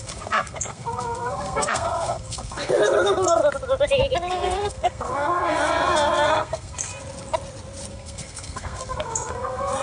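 Domestic hens clucking, with several drawn-out, wavering calls one after another, each a second or two long, and a few sharp clicks between them.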